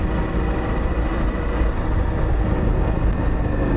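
Motorcycle riding at a steady cruising speed, heard from the rider's helmet: the engine runs steadily under a continuous rush of wind on the microphone.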